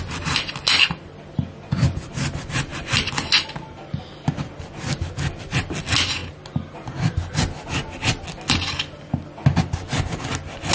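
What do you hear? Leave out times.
Kitchen knife sawing through raw butternut squash in repeated strokes, cutting it into rounds. Each slice ends in a cluster of sharp clicks as the blade meets the glass cutting board.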